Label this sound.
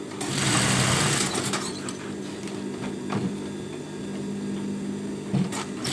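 sewing machine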